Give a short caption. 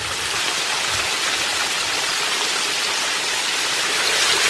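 Water running in a steady rushing stream.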